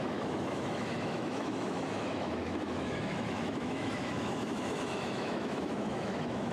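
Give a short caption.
CSX double-stack intermodal container train rolling steadily past at close range: a continuous rumble and rush of well-car wheels on the rails.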